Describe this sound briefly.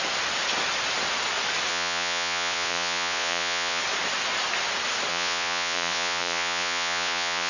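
Steady medium rain: an even hiss of falling rain with a few sharper drop ticks now and then.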